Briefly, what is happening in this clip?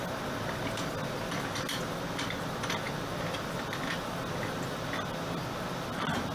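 Metal clicks and clinks from a lathe scroll chuck being worked by hand and with a chuck key as its jaws are opened and closed around the lathe's outboard handwheel.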